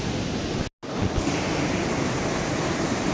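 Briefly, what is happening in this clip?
A mountain stream rushing and splashing down small cascades over boulders, a steady, loud noise of white water.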